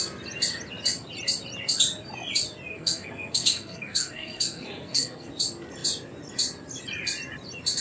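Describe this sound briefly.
Indian palm squirrel calling.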